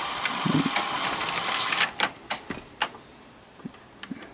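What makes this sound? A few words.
VCR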